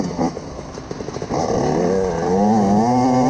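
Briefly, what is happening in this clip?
TM EN 144 two-stroke enduro motorcycle engine revving hard and easing off over and over.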